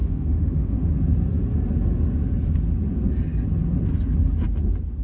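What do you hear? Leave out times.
Pickup truck rumbling low as it drives, heard from inside the cab, with a couple of brief knocks. It is in four-wheel drive, pulling a trailer whose wheel has slipped off the road edge.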